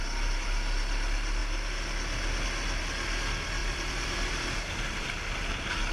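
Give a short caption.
Go-kart engine running at speed on a lap, its pitch rising and falling with the throttle through the corners, over a low rumble of wind on the microphone.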